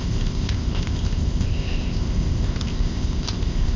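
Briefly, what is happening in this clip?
Close-up eating sounds: irregular sharp clicks of chewing and lip smacks while vegetables are eaten and dipped in sauce. Under them runs a steady low rumble, with a thin high chirring in the background.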